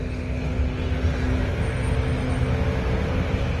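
City street traffic: a motor vehicle's engine hum with a few steady tones, fading out about halfway through, over a low traffic rumble.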